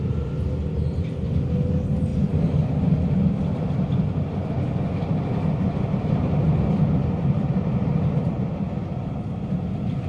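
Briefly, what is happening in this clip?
Inside a Kawasaki Nippon Sharyo C751B metro car pulling out of a station and running at speed: a steady, loud rumble of wheels on rail. Over it is the traction motor noise, which sounds echoey in this car.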